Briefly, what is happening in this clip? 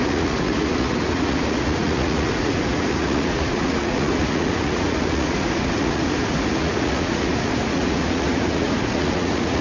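River water pouring over the crest of a low concrete dam spillway and churning below it: a steady, loud rush of falling water.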